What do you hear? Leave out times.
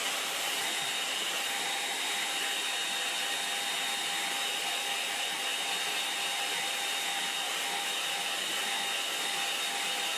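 Handheld hair dryer running steadily, blowing over a wet watercolour painting to dry the paint: an even rush of air with a constant whine.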